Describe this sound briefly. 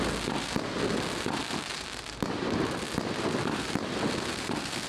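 A 180-shot fireworks battery (FUROR FC180MK-1, 20, 25 and 30 mm tubes) firing a continuous barrage: dozens of sharp shots and bursts in quick succession over a dense rushing noise.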